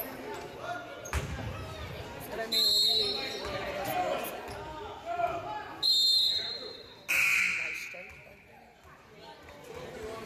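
Sounds of a basketball game on a hardwood gym floor: a ball bouncing, a sharp thud about one and a half seconds in, and two short high squeals or whistle blasts, over voices echoing through the hall. A loud sudden noise about seven seconds in rings on for about a second.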